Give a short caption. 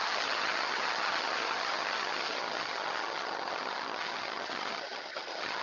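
Loud rush of wind over a camera mounted on a model glider in flight. It thins out briefly several times.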